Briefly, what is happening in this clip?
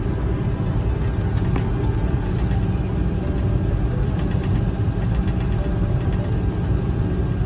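Steady low rumble inside the cabin of an Airbus A330-200 as it taxis, with its engines and its wheels rolling on the taxiway.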